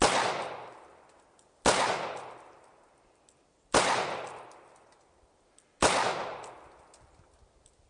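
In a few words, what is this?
revolver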